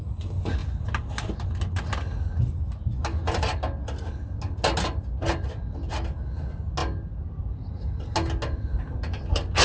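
Hand tools clicking and clanking on metal exhaust hardware while headers and a Y-pipe are bolted up: a string of irregular sharp clicks and knocks, the loudest near the end, over a steady low hum.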